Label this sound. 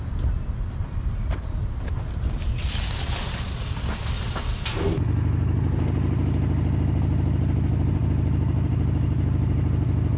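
motorcycle engine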